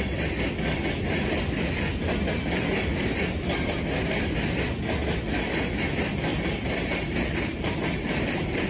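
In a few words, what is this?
freight train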